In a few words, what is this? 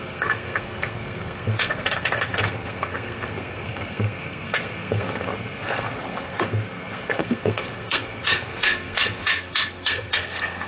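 golf club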